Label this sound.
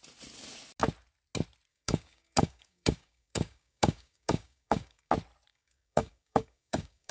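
chopping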